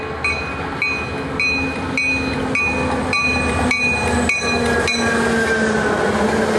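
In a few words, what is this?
train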